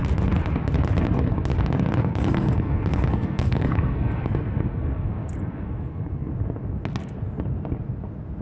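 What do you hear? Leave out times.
Fireworks display.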